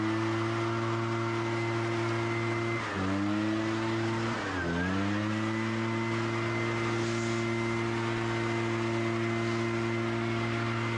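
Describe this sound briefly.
Leaf blower engine running at full throttle with a steady note.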